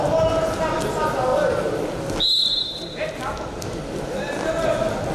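Shouting voices from the arena over a wrestling bout, with one short, loud whistle blast about two seconds in.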